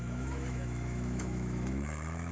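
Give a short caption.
Extreme off-road buggy's engine revving hard under load as it climbs loose dirt.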